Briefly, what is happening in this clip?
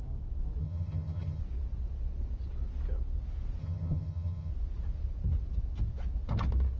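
Knocks on an aluminum boat's deck as an angler moves about.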